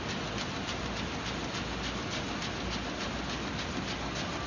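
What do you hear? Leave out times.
2005 Komori LS640+CX six-colour sheetfed offset press running.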